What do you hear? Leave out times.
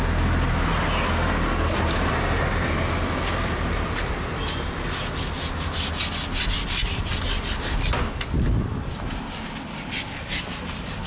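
Knife scraping and cutting a large catla carp: steady rasping and rubbing.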